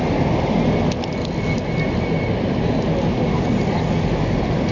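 Heavy road traffic passing close: a black taxi and other vehicles, a steady rush of engine and tyre noise, with a few sharp clicks about a second in.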